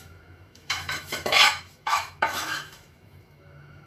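A metal spatula scraping and clinking against a frying pan and a glass bowl as sautéed vegetables are pushed out, in a few quick strokes about one to three seconds in.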